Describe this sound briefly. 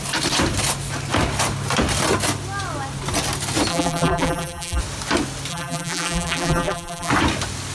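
A Nissan 300ZX radiator assembly being worked loose and slid out of the engine bay: irregular knocks and clunks of metal and plastic parts bumping together, over a steady low hum.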